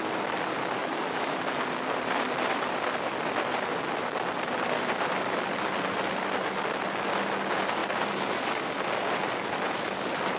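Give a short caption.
McLaren MP4-12C driving at speed, heard from an outside-mounted camera: a steady rush of wind and road noise.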